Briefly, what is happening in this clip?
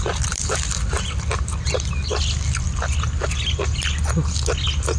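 Close-up eating sounds: chewing and crunching of papaya salad and raw vegetables, with wet mouth clicks throughout.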